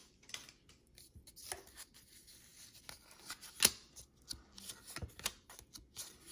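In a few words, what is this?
card pack wrapper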